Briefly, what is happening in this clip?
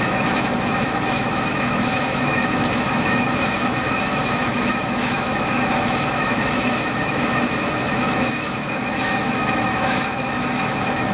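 DoAll vertical bandsaw cutting an aluminium plate: a steady run with an even metallic whine and rasp of the blade in the cut.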